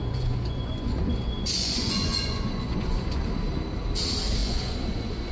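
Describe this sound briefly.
Hong Kong double-decker electric tram running along its rails, a steady low rumble.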